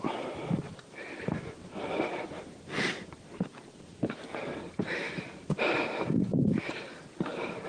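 Heavy breathing of a hiker climbing steep trail steps, a hard breath about every second, with short knocks in between.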